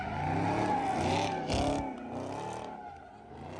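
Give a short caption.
Car engine revved up and down over and over while the tyres squeal and skid, as in a burnout.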